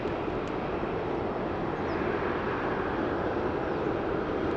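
Jet airliner engines running: a steady, loud rush of engine noise that grows a little louder about two seconds in.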